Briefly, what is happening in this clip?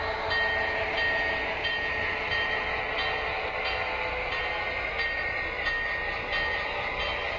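Factory sound decoder of a Broadway Limited Blueline HO scale EMD F7 diesel locomotive model, playing recorded diesel engine and air horn sounds through the model's built-in speaker as it climbs a grade. The sound runs steadily, with a short high tone repeating through most of the stretch.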